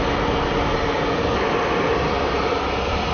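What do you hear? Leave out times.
Hot-air blower running steadily with an even rush of air, heating the glue on a sneaker's upper and sole to reactivate it for regluing.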